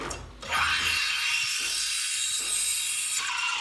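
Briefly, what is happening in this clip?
Sage Bambino Plus steam wand starting its automatic frothing cycle in a jug of soy milk. A couple of knocks and a low machine drone.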